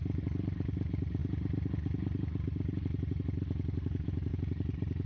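Yamaha Byson's single-cylinder air-cooled engine, bored up with a Scorpio piston, running steadily through a DBS aftermarket exhaust, with an even, rapid pulse of exhaust beats.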